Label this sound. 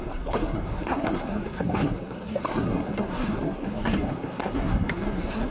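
canoe paddle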